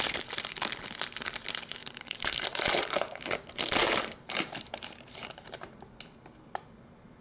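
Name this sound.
foil wrapper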